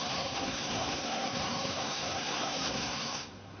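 Hansen hose spray nozzle jetting water under pump pressure: a loud, steady hiss that cuts off suddenly near the end.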